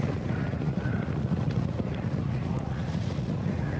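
Trackside sound of a field of steeplechase horses galloping on turf: a steady low rumble of hooves, with wind on the microphone.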